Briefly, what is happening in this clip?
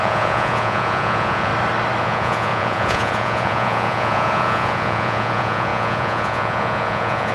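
Volvo B9TL double-decker bus running on the road, heard from inside the upper deck: its Euro 4 six-cylinder diesel engine under dense road and cabin noise.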